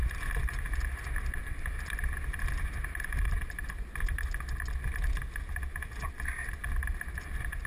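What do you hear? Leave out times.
Mountain bike running fast over a dirt forest trail: wind buffets the microphone over the steady rattle of the bike and its tyres on the dirt.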